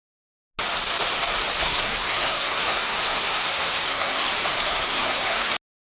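Heavy rain pouring onto wet pavement, a steady hiss that starts abruptly about half a second in. It cuts off suddenly shortly before the end, then comes back quieter.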